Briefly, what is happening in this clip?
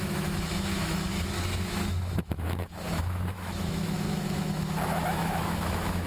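A quadcopter's electric motors and propellers running, as heard by its onboard camera: a steady hum whose pitch steps up and down as the craft manoeuvres.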